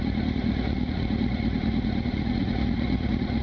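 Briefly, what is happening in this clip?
Honda CB1000SF's inline-four engine running on the road.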